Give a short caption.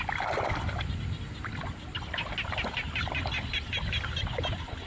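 A chorus of frogs calling in fast, even pulses, with water splashing now and then as a person wades and handles bamboo fish traps.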